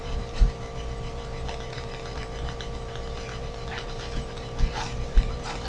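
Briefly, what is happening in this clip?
Steady low electrical hum of the recording.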